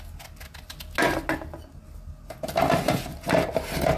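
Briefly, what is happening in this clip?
Small kitchen knife peeling an eggplant by hand, its blade scraping the skin off in rapid, rough strokes.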